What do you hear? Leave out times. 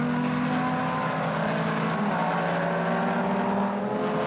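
Historic racing car engines at full throttle accelerating up the track, several cars one after another, their revs climbing and dropping back again and again as they change gear.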